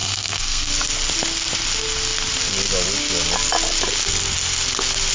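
Food frying over a campfire: a steady sizzle with a few sharp crackles near the end.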